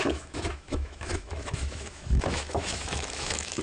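Cardboard keyboard box being opened and handled, then a keyboard in a plastic bag lifted out of it, the plastic crinkling, with a few light knocks about halfway through.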